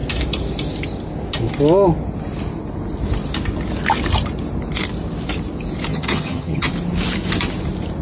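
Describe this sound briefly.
Dry twigs and leaves crackling and snapping in scattered clicks as a person pulls at a brush pile at the water's edge.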